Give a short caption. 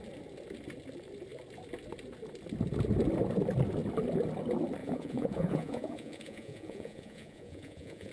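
Scuba regulator exhaust bubbles heard underwater.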